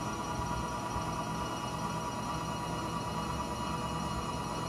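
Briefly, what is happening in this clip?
Servo 150 power feed motor driving a Bridgeport Series 1 mill table along the X-axis at constant speed: a steady whine with a low hum underneath.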